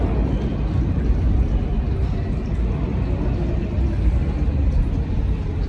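New York City Subway R160 train running slowly through a tunnel, heard from on board: a steady low rumble of wheels and running gear with a faint motor hum.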